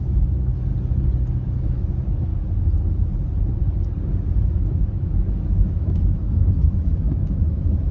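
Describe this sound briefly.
Steady low rumble of a car driving on a wet road, heard from inside the cabin.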